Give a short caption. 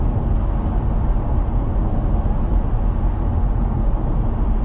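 Cabin noise of a BMW 730d cruising at motorway speed: steady road and tyre roar under the low hum of its 3.0-litre straight-six diesel.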